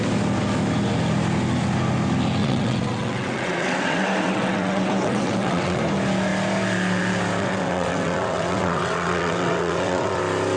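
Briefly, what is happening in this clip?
Engines of lifted 4x4 mud trucks revving hard one after another as they plough through a mud pit, the pitch rising and falling with the throttle. A rushing noise of churned mud rides on top at times.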